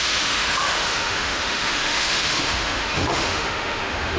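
Water pouring and dripping out of a stainless steel basket of soaked sake rice as it is lifted from its soaking tub, marking the end of a timed limited-absorption soak. A couple of light knocks come in the second half as the basket is handled at the scale.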